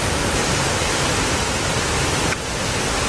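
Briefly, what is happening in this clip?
Rain-swollen creek pouring over a waterfall and churning in the pool below: a loud, steady rush of water.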